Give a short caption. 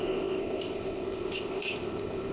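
A few light clinks and knocks against a cooking pot as whole sea bream are pressed into place in it.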